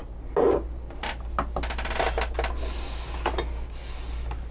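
Small clicks, taps and light knocks of ceramic cups and a coffee scale being handled on a wooden desk, with a quick run of small ticks about two seconds in and a soft rustling hiss a little after three seconds. A low steady hum underlies it.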